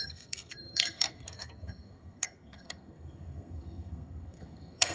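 Light metallic clicks and clinks of a small tool levering a rocker arm on a Toyota 2GR-FE cylinder head. About four and a half seconds in there is one sharp, louder metal click as the rocker seats back onto its valve stem cap and lash adjuster.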